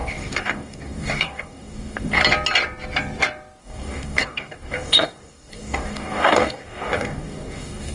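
Light metal clinks and clicks, some with a short ring, from a hub-nut socket and the last axle nut on the front spindle of a 4x4 Ford F-150 as the nut is turned off by hand. The nut comes off easily, as it should when only snugged and backed off a quarter turn.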